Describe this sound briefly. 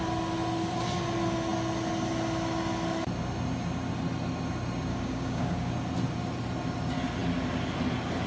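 PTFE ram extrusion machinery running: a steady mechanical hum with several steady whining tones.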